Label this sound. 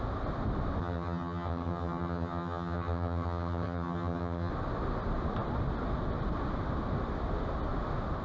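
ferry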